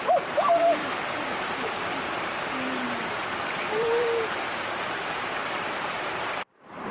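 Stream water rushing steadily over rocks at a small cascade, with a few brief voice-like sounds. The sound cuts out for a moment about six and a half seconds in, then the running water resumes, a little quieter.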